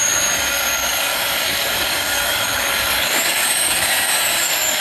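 Electric drill with a paddle mixer running steadily in a bucket, mixing cement-modified patching material. About three seconds in, the motor's whine climbs in pitch, then settles back down.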